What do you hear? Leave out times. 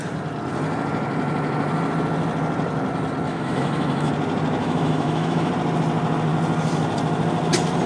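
Air-ride suspension on a bagged 1958 VW Beetle.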